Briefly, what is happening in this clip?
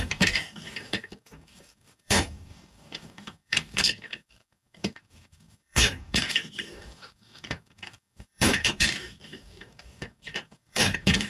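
Hammer blows on the top die of a guillotine-style forging tool sitting on an anvil, forging a red-hot steel bar between its dies.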